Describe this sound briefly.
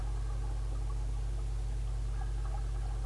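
Scuba diver breathing underwater through a regulator.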